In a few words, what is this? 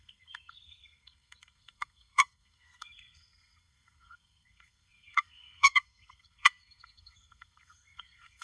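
turkey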